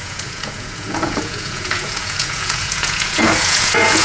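Chopped onions and freshly added tomato pieces sizzling in oil in a non-stick kadhai, faint at first. About three and a half seconds in, a wooden spatula starts stirring, scraping across the pan twice, and the sizzling grows louder.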